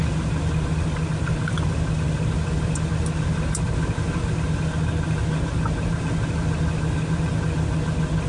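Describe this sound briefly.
Mobile crane's diesel engine running as a steady low drone while it hoists a load.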